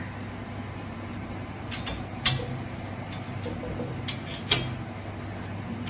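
Small screwdriver turning screws into the corners of a shelf rack, giving a scattering of short, sharp ticks and clicks that begin about one and a half seconds in, over a faint steady hum.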